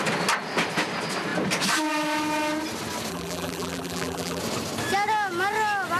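Train of water tanker wagons on the move, wheels clattering and knocking on the rails, with the train's horn sounding one steady blast of about a second, two seconds in. A voice calls out near the end.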